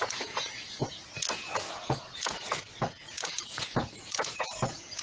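A 3/8-inch-drive ratchet on a universal joint and extension clicking in short, irregular bursts of a few clicks at a time, as the socket on an oil pressure sensor is worked loose.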